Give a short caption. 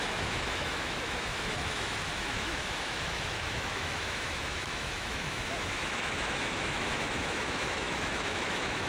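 Ocean surf breaking and washing on a sandy beach, a steady rushing noise, with wind rumbling on the microphone.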